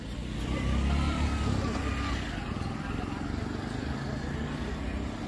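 Vehicle engine running close by, over a steady low traffic rumble, swelling louder about a second in.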